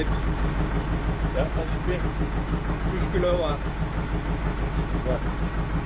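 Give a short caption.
Boat engine idling steadily, a low hum with a fast, even pulse.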